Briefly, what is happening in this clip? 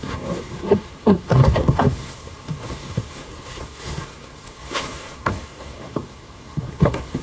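Wooden window storage unit being set into a van's rear window recess and fitted: irregular knocks and clunks of wood against the interior trim, in clusters with quiet gaps between.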